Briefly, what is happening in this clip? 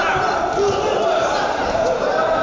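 Amateur boxing bout in a large hall: repeated thuds from the boxers' gloves and feet on the ring, over voices calling out from around the ring.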